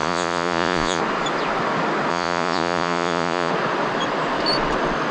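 Steady rushing of river rapids, with scattered short, high bird chirps over it.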